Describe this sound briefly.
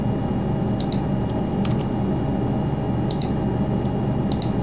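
Computer mouse button clicking a handful of times, several clicks in quick pairs, as points are placed while drawing in CAD software, over a steady low hum.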